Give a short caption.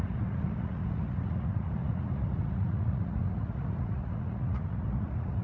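Steady low motor drone under a rushing hiss.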